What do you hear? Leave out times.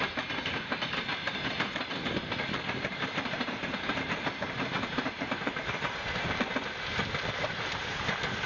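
Passenger train hauled by a ChS4T electric locomotive passing at about 60 km/h, its coaches' wheels clicking rapidly and steadily over rail joints and points.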